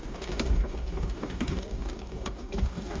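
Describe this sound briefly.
Jeep Wrangler driving along a gravel road: a steady low rumble of engine and tyres that swells and dips, with a few scattered knocks and rattles.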